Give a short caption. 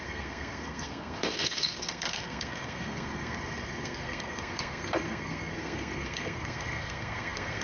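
Microwave oven door window cracking under pressure from a water-filled car inner tube swelling inside.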